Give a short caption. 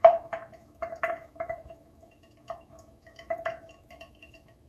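Spoon stirring wet coffee grounds in a ceramic pour-over dripper.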